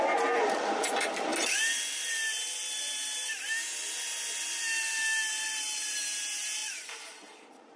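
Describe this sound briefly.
Power drill running in two bursts, a steady motor whine over a high hiss.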